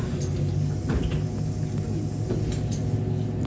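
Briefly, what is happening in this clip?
City bus engine idling at a stop, a steady low hum heard from inside the passenger cabin, with a few light clicks over it.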